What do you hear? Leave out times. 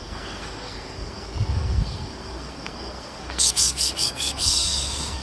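Outdoor insect drone, a steady high thin whine.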